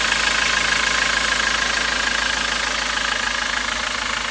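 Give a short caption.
Ford Transit Mk7 minibus's common-rail diesel engine idling steadily under the open bonnet.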